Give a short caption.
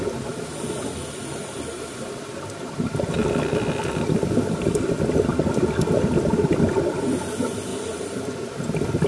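Scuba diver breathing underwater through a regulator: a hiss on each inhale alternating with a long bubbling rush of exhaled air.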